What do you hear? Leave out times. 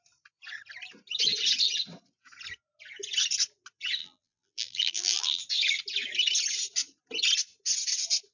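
A flock of budgerigars chattering and chirping.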